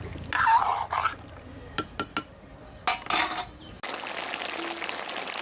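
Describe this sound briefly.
A metal spatula scraping and stirring thick curry in an iron karahi.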